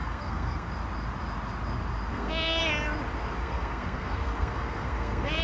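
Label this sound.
cat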